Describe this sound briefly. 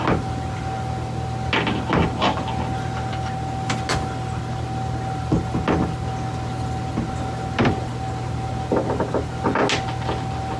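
Irregular light clicks and taps of a rigid acrylic print panel and metal wall standoffs as the panel is seated on the posts and the standoff caps are threaded on by hand.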